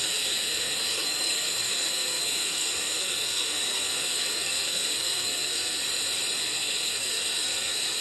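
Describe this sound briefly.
Brazing torch flame hissing steadily on a copper line joint.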